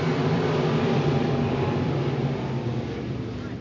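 A pack of IMCA stock cars' V8 engines running hard together at the start of the race, a steady roar that slowly dies away toward the end.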